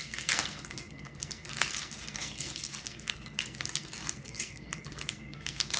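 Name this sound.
foil wrapper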